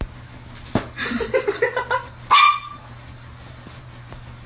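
A small dog barking, with softer vocal sounds first and then one sharp, high-pitched bark about two and a half seconds in.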